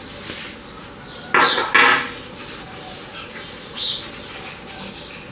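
Two short, sharp handling sounds on a stone worktop about half a second apart, about one and a half seconds in, from hands moving craft materials such as a small metal paint tin and kitchen paper towel. A faint paper rustle follows near the fourth second as the paper towel is folded.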